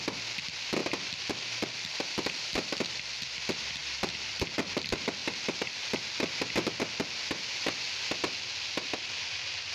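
Fireworks display: many sharp, irregular bangs from bursting shells, several a second, over a continuous crackling hiss.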